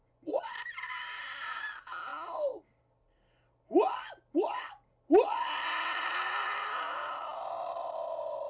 Sound effects > Animals
A harpy crying. Human imitation.
scream, harpy, mystery, Blue-brand, horror, cry, woman, Blue-Snowball